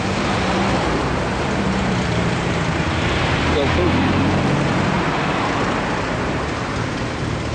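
Rush-hour road traffic on a multi-lane street: a steady wash of tyre and engine noise with the low hum of passing cars' engines, swelling around four seconds in as a vehicle goes by close.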